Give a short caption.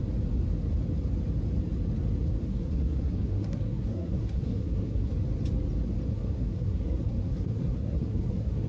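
Airliner cabin noise heard from a passenger seat: a steady, loud low rumble of the jet engines and airflow, with a faint constant hum above it.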